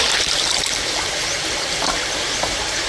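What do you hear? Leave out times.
Shallow stream water trickling steadily, with bouts of splashing and sloshing as vegetables and a wicker basket are washed by hand in the water.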